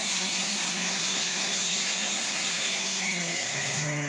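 Angle-grinder motor of an automatic cut-off test machine running a 4.5-inch, 1 mm thin inox cutting disc through a 16 mm stainless steel rod: a steady high hiss over a motor hum. About four seconds in, the hiss thins and the hum drops in pitch as the grinder's power draw rises.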